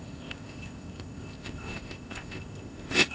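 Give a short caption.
Close-miked biting and chewing of a crispy fried chicken drumstick, played in reverse: scattered crunches, crackles and wet clicks.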